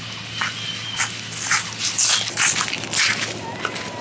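Footsteps of a person walking on grassy ground, about six steps, getting louder, with the three loudest in the second half as the feet pass close by. A faint steady low hum runs underneath.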